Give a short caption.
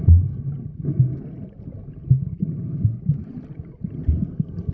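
Muffled underwater water noise from swimming in the sea: an irregular low sloshing rumble with frequent surges in loudness.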